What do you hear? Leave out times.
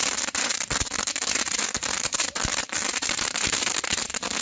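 Handheld bundles of cannon-style multi-shot firework tubes firing without a break: a dense hiss of sparks with rapid pops and crackles throughout.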